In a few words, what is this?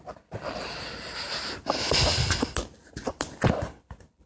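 rustling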